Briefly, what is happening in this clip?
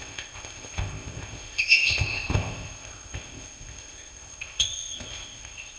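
Sports shoes squeaking in short, high chirps on a wooden gym floor, with dull thumps of feet and bodies, as two fighters move and clinch in sparring.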